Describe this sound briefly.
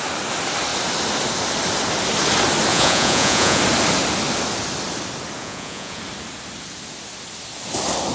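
Atlantic surf breaking on a sandy beach and washing up the shore.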